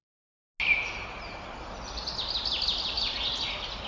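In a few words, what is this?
bird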